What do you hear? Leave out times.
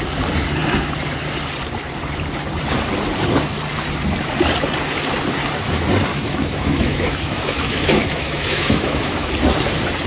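Wind buffeting the microphone over sea water splashing and lapping around a kayak, with a faint low hum that comes and goes.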